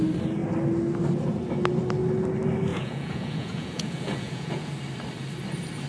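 Hakone Tozan Railway electric train running on the track, heard from inside the driver's cab: a steady rumble with a rising whine that stops about two and a half seconds in. A few sharp clicks sound over it.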